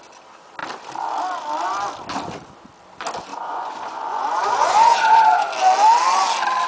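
Electric Motion electric trials bike's motor whining, its pitch sliding up and down with the throttle and loudest in the second half. A few sharp knocks sound about a half, two and three seconds in.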